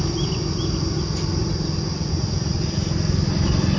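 Steady high-pitched insect buzz over a low rumble, with a few short bird chirps in the first second and one faint click about one and a half seconds in.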